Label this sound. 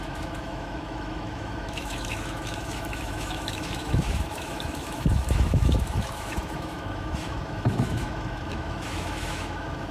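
pouring water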